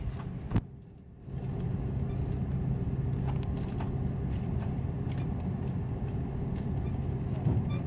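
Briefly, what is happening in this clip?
Cabin noise inside an Airbus A330 taxiing: a steady hum of the engines at low power and the cabin air system, with a steady low tone and scattered light knocks and rattles.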